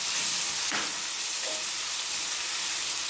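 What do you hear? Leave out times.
Potato and cucumber cubes sizzling in oil in a metal pan, stirred with a steel spoon that clicks and scrapes against the pan now and then.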